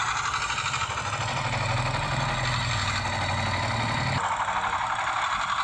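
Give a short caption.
Small engine of a miniature working cement concrete mixer model running steadily at high speed, with a dense, fast mechanical chatter.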